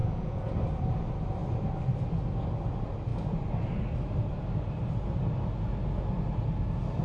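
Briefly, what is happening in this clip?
Kawasaki–CRRC Qingdao Sifang C151B metro train heard from inside the carriage while running between stations: a steady low rumble of wheels on the track under a single motor whine.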